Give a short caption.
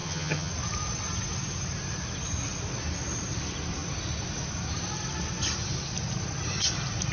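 Insects droning steadily with one high, unbroken tone, over a low rumble.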